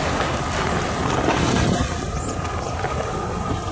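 Wind rushing over the microphone, with soft rustling of a hunting jacket's fabric close by that swells about one and a half seconds in.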